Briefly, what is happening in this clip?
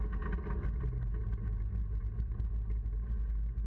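Honda Civic's four-cylinder engine heard from inside the cabin at race pace.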